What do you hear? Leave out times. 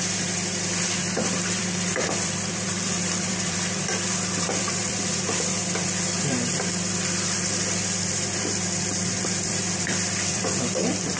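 Chicken pieces sizzling as they fry in oil and garlic in a pot, stirred with a spatula that knocks sharply against the pot a few times.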